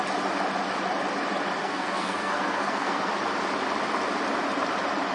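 Ship engines running steadily, a low even hum under a constant hiss of wind and water.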